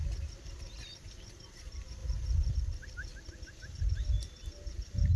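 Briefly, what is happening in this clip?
Insects chirping in a steady, rapid pulse.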